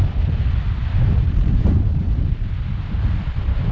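Wind buffeting the camera microphone: a loud, steady, rough low rumble with a fainter hiss above it.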